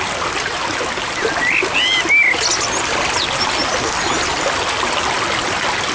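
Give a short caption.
River water flowing steadily.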